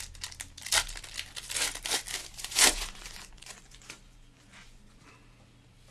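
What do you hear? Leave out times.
Wrapper of a trading card pack being torn open and crinkled.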